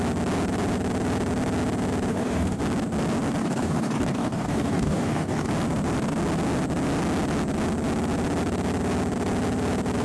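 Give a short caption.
Motorcycle engine running at road speed, heard from a camera mounted on the bike, with wind rushing over the microphone. The engine note rises and falls gently with small changes of speed, and the whole recording is very loud.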